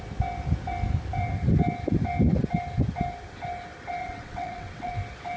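Level crossing warning bell ringing in a steady repeated ding, about two a second, signalling an approaching train. Irregular low rumbles come and go underneath.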